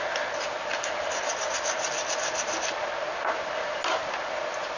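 A toothbrush scrubbing a small metal part from an Enya 90-4C model four-stroke engine, quick scratchy back-and-forth strokes, about seven a second at their fastest. The scrubbing stops, then two sharp knocks about half a second apart, the second louder.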